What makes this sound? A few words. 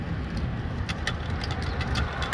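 traffic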